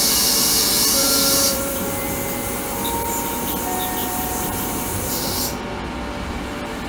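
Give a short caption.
Ultrasonic tank running in water: a steady hiss with faint steady hums beneath.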